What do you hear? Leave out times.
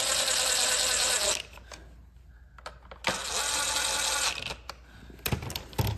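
Cordless screwdriver running a screw into a chainsaw's housing.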